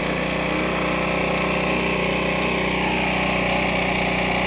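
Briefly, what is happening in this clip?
Briggs & Stratton single-cylinder lawn mower engine running steadily. The engine was earlier run without oil: its cylinder walls are scored and the piston has almost a quarter inch of side-to-side slop.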